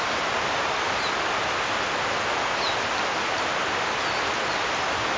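Steady woodland ambience: an even rushing hiss, with a few faint, short, high bird chirps scattered through it.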